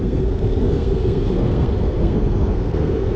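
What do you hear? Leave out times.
Wind buffeting a GoPro action camera's microphone while riding a folding bicycle at speed: a steady low rumble with no break.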